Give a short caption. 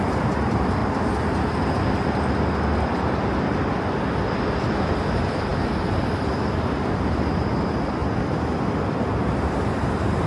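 Steady street traffic noise: a continuous hum of passing cars and buses.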